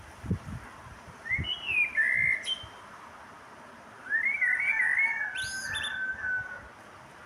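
Common blackbird singing two fluting, whistled phrases: a short one about two seconds in, then a longer warbling one that breaks into a high, squeaky twitter near its end. Two low thumps come in the first two seconds.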